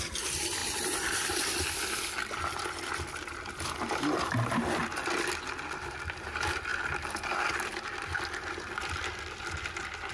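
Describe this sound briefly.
Water pouring and splashing while live Jamaican black crabs are washed, with scattered light knocks throughout.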